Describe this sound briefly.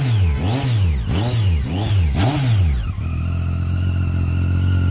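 Triumph Street Triple 675's inline three-cylinder engine through an Arrow slip-on exhaust, idling and revved in quick throttle blips, a few at a time in four clusters.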